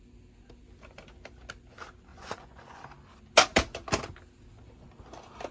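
Hard plastic clicks and knocks from a VHS cassette and its case being handled: scattered light clicks, then a loud clatter of three or four knocks about three and a half seconds in, and two more near the end.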